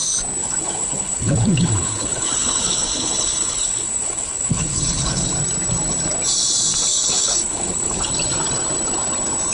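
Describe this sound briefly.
A scuba diver's regulator breathing underwater.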